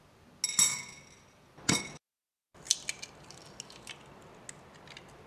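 Egg cracking over a metal spiral egg separator on a glass bowl: a ringing clink and a sharp knock, then small crackling clicks and a soft squish as the shell is pulled apart and the white drips through.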